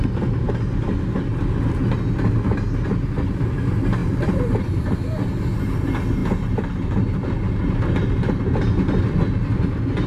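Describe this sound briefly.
Empty mineral hopper wagons of a long freight train rolling past, their wheels clattering steadily over the rail joints.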